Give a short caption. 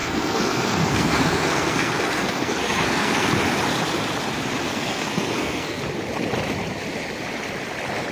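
Caspian Sea waves washing against a rocky shore.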